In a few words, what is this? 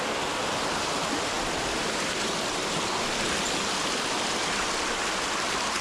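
stream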